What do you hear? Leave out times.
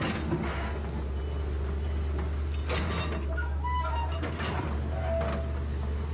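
Construction machinery's engine running steadily under load.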